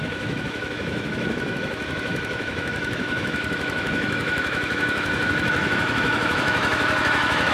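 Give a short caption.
Two-wheel walking tractor's engine running steadily as it pulls a plough through the soil. It fades as the tractor moves away.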